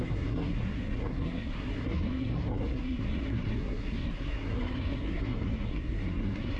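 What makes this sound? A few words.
wind noise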